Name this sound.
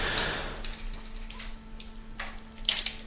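computer keyboard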